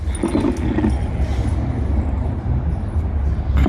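Hand handling of a suction-cup slab lifter on a wet sandstone paving slab: a faint knock about half a second in and a single sharp click near the end, over a low steady rumble.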